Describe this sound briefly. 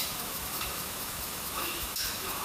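Wire metal tongs clicking and tapping against a stainless steel bowl and an air fryer basket as fried balls are lifted out and dropped into the bowl. About eight sharp clicks come at uneven intervals.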